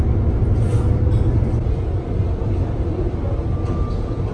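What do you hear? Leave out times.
Steady low rumble of a cruise ship's engines heard from inside the vessel.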